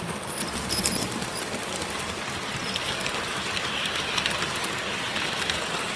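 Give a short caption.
HO-scale model passenger train rolling past close by.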